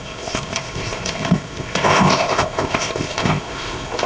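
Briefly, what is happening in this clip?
Fingers pressing a self-adhesive LED tape strip onto the underside of a wooden shelf and peeling its paper backing. Faint, irregular small taps and crackles.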